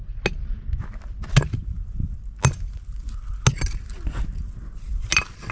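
A series of sharp knocks or strikes, five of them about a second apart, the loudest near the middle.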